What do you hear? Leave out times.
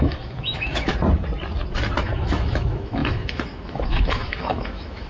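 Irregular footsteps scuffing and crunching as people climb a steep dirt trail over roots and dry leaves.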